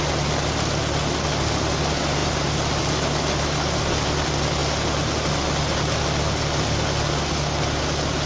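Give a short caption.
Steady rain falling on a lake, an even hiss, with a low steady rumble underneath.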